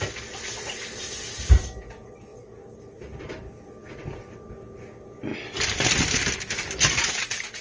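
Water running from a kitchen sink tap as hands are washed, shut off with a knock about two seconds in. A few seconds later comes a short burst of rustling and clattering handling noise.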